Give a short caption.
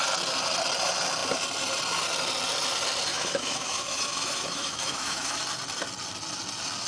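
Mechanical Planet Robot tin wind-up toy's clockwork drive and face-mask spark mechanism running as it walks: a steady, loud rasping whir. It starts suddenly as the toy is set going.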